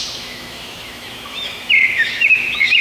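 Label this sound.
bird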